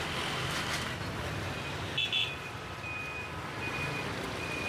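Steady street traffic rumbling past, with a short high tone about two seconds in followed by a few brief high beeps.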